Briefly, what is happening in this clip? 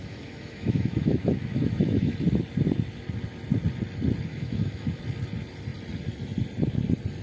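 Wind buffeting the microphone.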